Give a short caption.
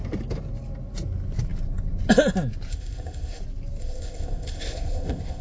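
Steady low rumble of a motor vehicle running, with scattered small clicks and rattles.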